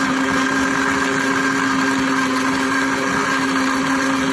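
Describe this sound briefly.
Electric countertop blender motor starting abruptly on its third speed and running steadily.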